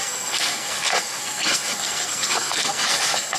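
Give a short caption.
A series of short, irregular rustling and scraping noises.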